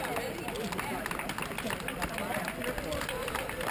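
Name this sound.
footsteps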